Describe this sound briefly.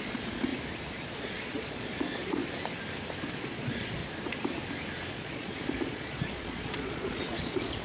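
Steady, high-pitched insect chorus from the surrounding trees, with a few faint clicks and soft low murmurs scattered through it.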